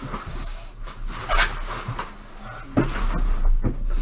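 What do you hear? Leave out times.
Handling noises from cards and packaging.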